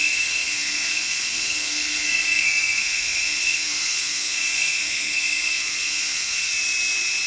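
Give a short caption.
Blade mCX coaxial micro RC helicopter hovering.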